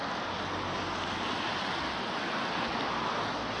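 Steady hiss of traffic tyres on a wet road.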